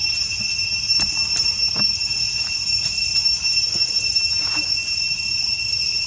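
Steady, high-pitched drone of a chorus of insects, holding two pitches without a break, with a few faint clicks scattered through it.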